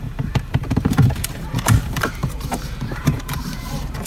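Plastic dashboard trim being pried out with a plastic panel tool: a run of light clicks and knocks, with two sharp snaps about two seconds in and near the end as the side vent's retaining clips let go.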